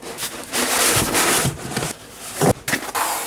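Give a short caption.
Cardboard shipping box being opened and packaging rustling in irregular bursts as a PC case in a cloth bag is lifted out.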